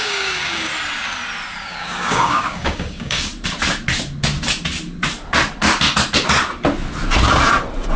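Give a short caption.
Knocking and clicking of drawer parts being fitted into a chipboard kitchen cabinet.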